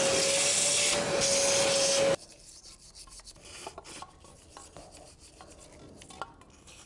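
A loud spray hiss with a steady whistling tone cuts off suddenly about two and a half seconds in. It is followed by quiet, irregular scrubbing and rubbing with small clicks as old grease is cleaned out of the valley of a BMW M70 V12 engine.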